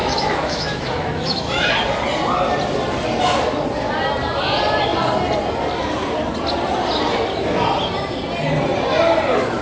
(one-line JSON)
{"title": "Chigorodó, Chigorodó, Antioquia, Colombia - Colegio Laura Montoya en jornada escolar", "date": "2014-12-06 10:25:00", "description": "Students having break between classes in the Laura Montoya School.\nRecorder: Zoom H2n XY technique", "latitude": "7.66", "longitude": "-76.67", "altitude": "35", "timezone": "America/Bogota"}